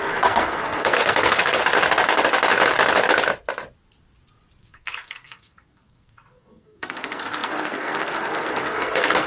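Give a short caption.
Batches of glass marbles rolling down a wavy marble-run track and pouring into the plastic bed of a toy dump truck.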